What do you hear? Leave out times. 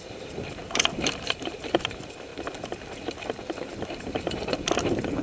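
Mountain bike rolling down a rocky dirt trail: faint crunching of tyres over loose stones, with scattered sharp clicks and rattles.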